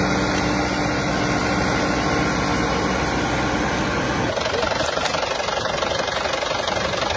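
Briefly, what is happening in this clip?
A Mahindra farm tractor's diesel engine running steadily while it drives through a flooded field. The engine note changes abruptly a few times.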